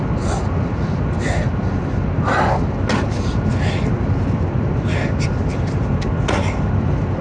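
A man breathing hard in short puffs while resting between burpees, with two sharp clicks about three and a half seconds apart.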